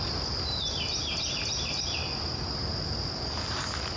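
Steady high-pitched insect trilling, with a bird's short run of quick descending notes about a second in, over a faint low rumble.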